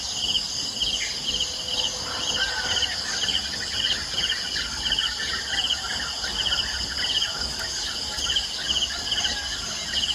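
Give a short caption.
Insects chirping in high, rapid pulse trains with short gaps, and occasional faint bird calls.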